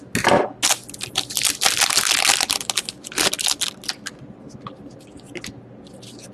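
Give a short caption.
Foil trading-card pack wrapper crinkling and tearing open in a string of crackly bursts.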